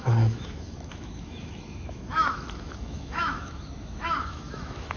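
A crow cawing four times, about one caw a second, over a faint outdoor background.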